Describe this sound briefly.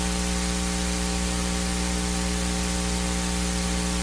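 Steady electrical mains hum with its overtones, over a constant static hiss; nothing else comes through.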